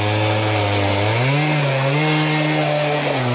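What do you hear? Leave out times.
Two-stroke chainsaw running at high revs as it rips a log in a portable chainsaw mill, its engine pitch dipping and recovering again and again as it labours in the cut.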